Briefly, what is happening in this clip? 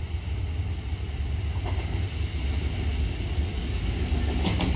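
Rail head treatment train hauled by Class 66 diesel locomotives passing at speed: the locomotives' two-stroke V12 diesel engines rumble while the high-pressure water jets hiss, blasting leaf mulch off the railheads.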